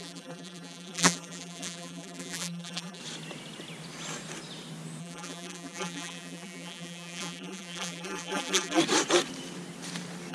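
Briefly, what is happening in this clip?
Wood being worked by hand: a few separate knocks.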